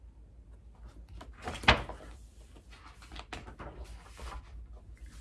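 Pages of a large hardcover picture book being handled and turned: soft paper rustling and light clicks, with one sharp knock of the book about two seconds in.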